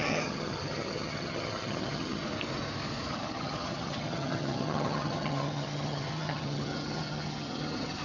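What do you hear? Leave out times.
Model railway Class 47 diesel locomotive running slowly along the track: a steady low hum from its electric motor with a faint rolling noise.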